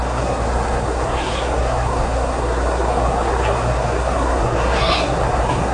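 Steady background noise with a low hum, broken by a few short, high chirps about a second and a half apart.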